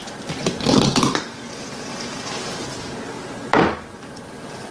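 Hydrogen water bottle being handled: a short run of clicks and scrapes about a second in as its top is twisted off, then one sharp knock a little before four seconds in as the bottle is set down on the shelf.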